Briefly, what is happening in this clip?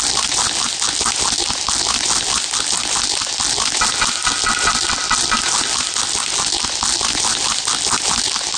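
Elektron Digitakt II sampler running a sequenced pattern of dense crackling, noisy clicks.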